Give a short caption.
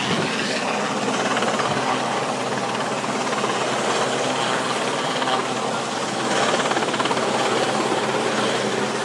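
Westland Sea King search-and-rescue helicopter approaching, its rotor and engine noise growing steadily louder.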